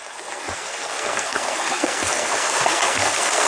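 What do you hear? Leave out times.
Small creek running.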